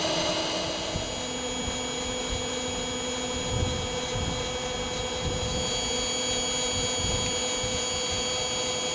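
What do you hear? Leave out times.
Electric blower motor of a home-built fluid-bed coffee roaster running with a steady whine.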